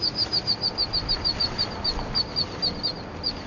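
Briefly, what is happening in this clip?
A bird calls: a few quick rising whistles.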